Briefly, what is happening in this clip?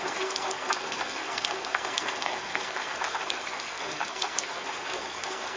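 Steady heavy summer rain falling, with many individual drops ticking sharply on nearby surfaces over the even hiss of the downpour.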